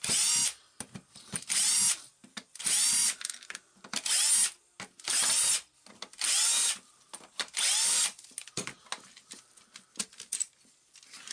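Cordless driver unscrewing the housing screws of a Makita BDF440 drill, running in about seven short spells, each winding up in pitch and falling back as it stops. Scattered light clicks near the end.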